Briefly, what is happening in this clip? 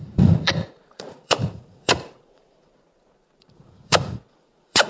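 A series of about a dozen sharp clicks, irregularly spaced. They come in two clusters.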